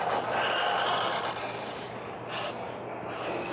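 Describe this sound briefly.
Sharpie permanent marker drawn across paper in short strokes, a scratchy squeaking, with a few sharp clicks between strokes.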